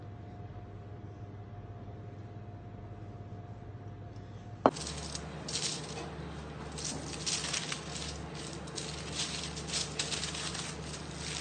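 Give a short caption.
Steady kitchen hum with a faint steady tone.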